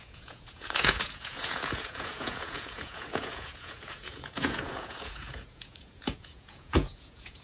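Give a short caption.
Hands squeezing and crumbling chunks of gym chalk into powder.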